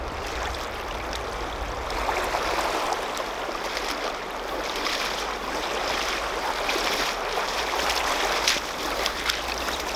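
River water rushing and lapping over a shallow rocky bank. Splashing steps of a person wading through the shallows come through more in the second half.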